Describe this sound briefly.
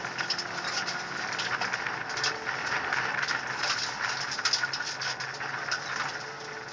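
Hyundai Accent rally car driven hard on a gravel stage, heard from inside the cabin: the engine runs under load while loose stones clatter against the underbody and the stripped interior rattles with a constant stream of sharp clicks and knocks.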